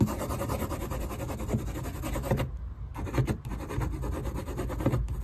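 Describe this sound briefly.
Colored pencil shading on sketchbook paper: a steady, fast, scratchy rubbing of many quick strokes, with a few brief pauses.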